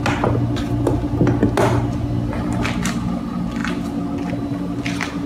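A few scattered light clicks and taps, the loudest about one and a half seconds in, over a low steady hum.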